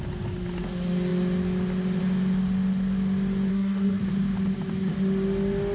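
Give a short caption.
Ferrari 458 Italia's naturally aspirated V8 running at a steady highway cruise, heard from inside the cabin over road and wind noise.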